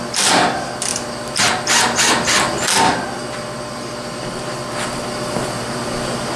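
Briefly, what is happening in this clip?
Cordless drill-driver driving screws into the sides of an air conditioner's metal cabinet in several short bursts with pauses between screws, some bursts broken into rapid clicks. A steady hum runs underneath.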